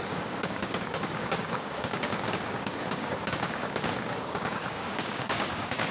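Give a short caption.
Kerala vedikettu festival fireworks.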